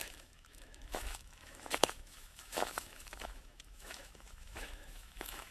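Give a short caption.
Footsteps on dry grass and fallen leaf litter: a faint, irregular series of soft crunches and crackles as someone walks slowly along a gully.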